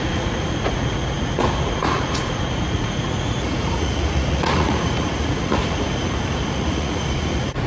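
Tennis ball struck by rackets during a rally and a serve: a handful of sharp pops, the loudest a serve about four and a half seconds in, over a steady outdoor background hiss. The sound briefly drops out about seven and a half seconds in.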